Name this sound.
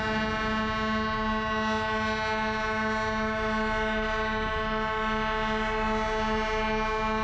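ship horn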